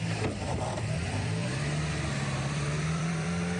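A vehicle engine pulling under load on a snowy road, its pitch climbing steadily over a few seconds, as a stuck work van is towed free with a tow strap.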